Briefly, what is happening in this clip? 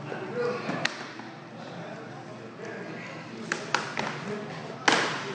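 Indistinct talking in a room, with a few sharp knocks and clacks of things handled on a table.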